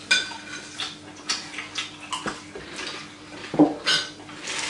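Forks and spoons clinking and scraping against a steel serving platter and plates: a handful of separate sharp clinks, each ringing briefly.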